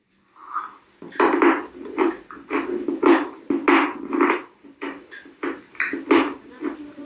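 Close-miked chewing of dry Kyrgyz edible clay: crisp crunches in the mouth, about three a second, starting after a short pause about half a second in.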